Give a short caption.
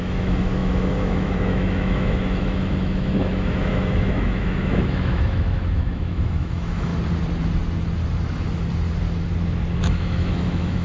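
100cc motorcycle engine running at a steady riding speed.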